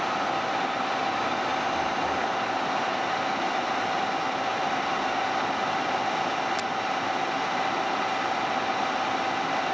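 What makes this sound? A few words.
milling machine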